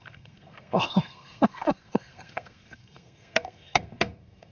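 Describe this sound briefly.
A rubber mallet tapping a plastic dust cover down onto a DO35 caravan hitch coupling.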